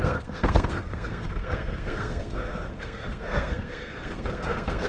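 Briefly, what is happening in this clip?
Mountain bike running down a rough dirt bike-park trail: tyres rolling over the ground and the chain and frame rattling over bumps.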